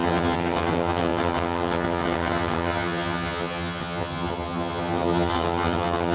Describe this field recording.
In the beach, Sound of the waves, Zoom H6 MS+ Rode NT4